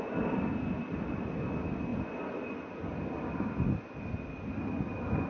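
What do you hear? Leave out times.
B-52 bomber's jet engines heard from the ground as it flies past, a continuous, uneven low jet noise with a thin steady whine that drops slightly in pitch.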